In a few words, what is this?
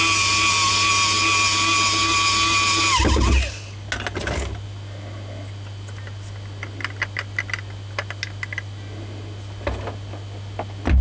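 polisher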